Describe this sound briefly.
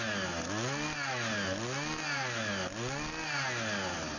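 Two-stroke brush cutter engine running.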